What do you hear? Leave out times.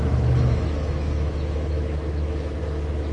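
Kubota DC-70 combine harvester's diesel engine running steadily as the machine crawls on its tracks down a bank onto a boat.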